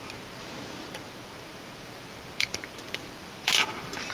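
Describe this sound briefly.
A few short sharp clicks and scrapes from a snap-off utility knife and a thin wire being handled while the wire's insulation is stripped.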